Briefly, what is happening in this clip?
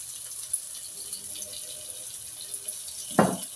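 Bacon sizzling steadily in a frying pan, with a few sharp knocks and clatters.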